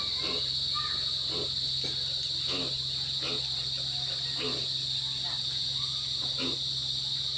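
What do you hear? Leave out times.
Insects chirring in a steady, unbroken high drone.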